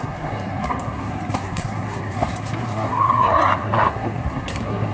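Hens clucking, with a longer wavering call about three seconds in that is the loudest part. Scattered light taps run under it as the hens peck popcorn off paving stones.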